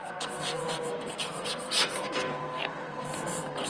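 Chalk writing on a chalkboard: a quick run of faint, irregular scratches and taps as the strokes of a word are written.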